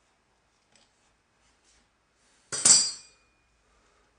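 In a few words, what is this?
brake hardware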